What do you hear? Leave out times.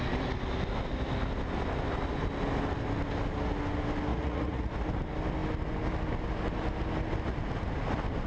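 Motorcycle engine pulling away from a stop and accelerating through the gears.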